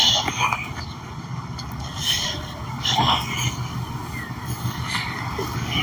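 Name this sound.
breathing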